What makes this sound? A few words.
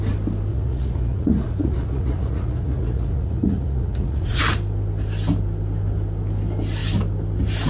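eraser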